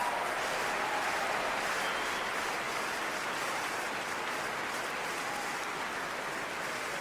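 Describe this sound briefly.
A large crowd applauding, a steady dense clapping that gradually fades.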